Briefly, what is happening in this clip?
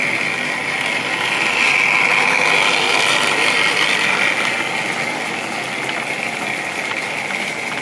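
Model railway goods train running on the track: a steady whirring of the locomotive's motor and the wagons' wheels.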